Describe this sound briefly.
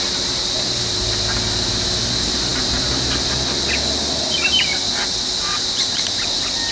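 Steady high-pitched drone of insects.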